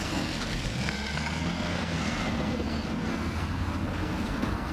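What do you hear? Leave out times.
Mercedes-Benz E 300 de plug-in diesel hybrid saloon pulling away from the kerb and driving off, its engine note rising and falling as it accelerates, over a steady rumble.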